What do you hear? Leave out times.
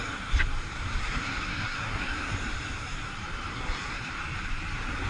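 Wind buffeting the microphone of a camera carried by a snowboarder on the move, over the steady hiss and scrape of the board sliding across groomed snow.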